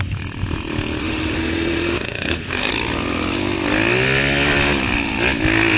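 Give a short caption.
Honda CRF230 dirt bike's single-cylinder four-stroke engine running under constantly changing throttle, its revs rising and falling, with scattered knocks and clatter as the bike jolts over a rough dirt trail.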